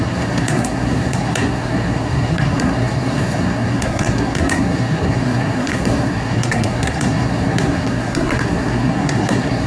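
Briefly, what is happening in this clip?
Scattered small clicks and taps of hands and a screwdriver handling a laptop's display assembly as its metal hinges are unscrewed and lifted off.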